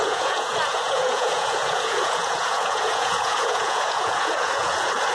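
Shallow mountain river running over boulders and pebbles: a steady rush of water.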